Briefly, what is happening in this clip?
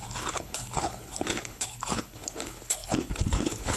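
Close-miked crunching and chewing of Chinese loess clay chunks eaten with wet clay paste.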